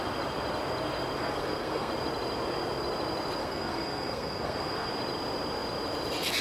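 Steady outdoor railway-station background noise with a thin, high-pitched whine running through it, and a short clatter about six and a half seconds in.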